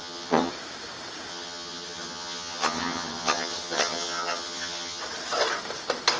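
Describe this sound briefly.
Curry sauce sizzling in a pan.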